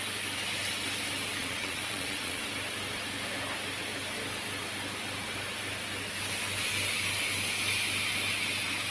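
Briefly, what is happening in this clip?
Beef rib strips sizzling on a hot ridged grill pan.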